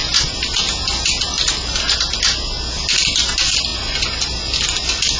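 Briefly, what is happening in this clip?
Computer keyboard being typed on: faint, irregular keystroke clicks as a sentence is typed out.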